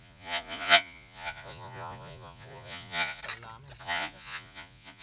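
Sharp metal clinks and knocks of camp cookware and utensils being handled, scattered through, the loudest about a second in.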